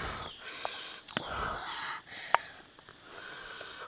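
Cooked river mussel shells being prised apart and the meat picked out by hand: rustling and scraping, with a few sharp shell clicks.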